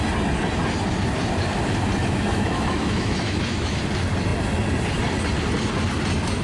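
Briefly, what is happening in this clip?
Freight train of tank cars rolling past close by: steady noise of steel wheels running on the rails.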